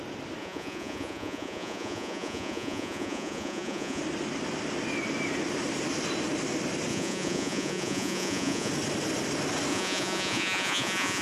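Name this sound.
freight train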